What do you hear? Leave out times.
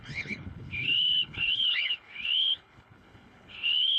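Cockatiels whistling.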